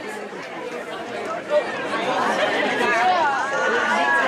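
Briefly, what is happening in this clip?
Indistinct chatter.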